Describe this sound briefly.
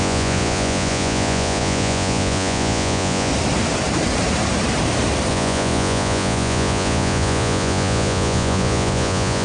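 Waterfall cascading as white water over boulders: a loud, steady, unbroken rush of water.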